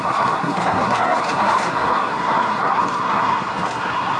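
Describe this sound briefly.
Bombardier ET 2010 tram-train running along the line some way off.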